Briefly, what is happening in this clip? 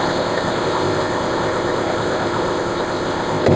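Steady churning noise of a paddlewheel showboat under way, its stern paddlewheel and engines running, with a faint steady hum.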